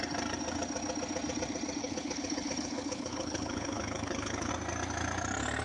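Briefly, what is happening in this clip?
Belarus MTZ-892.2 tractor's diesel engine running while it works the front loader, with a high whine that rises and falls as the revs change.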